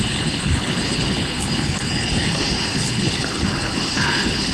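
Rogers K class steam locomotive No. 88 working a train towards the listener: a low steady rumble, with its exhaust chuffs coming through clearly near the end at about two a second.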